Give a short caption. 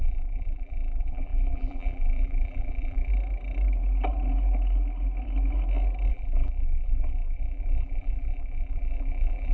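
Steady wind rumble on the microphone of a camera riding along on a moving bicycle.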